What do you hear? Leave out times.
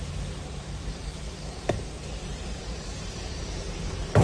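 A heavy sealed lead-acid battery set down on a cutting mat.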